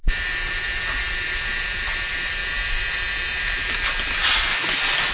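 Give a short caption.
Steady electrical buzz made of several high, even tones, starting after a moment of silence.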